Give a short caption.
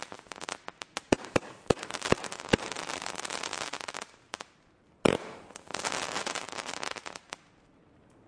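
Consumer firework battery (a 'Pusteblume' cake) firing its shots: rising comet tails hissing and crackling, with many sharp bangs.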